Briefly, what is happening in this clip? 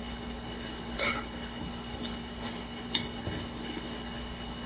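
Metal fork clinking and scraping against a ceramic plate while eating: about ten short, sharp clinks.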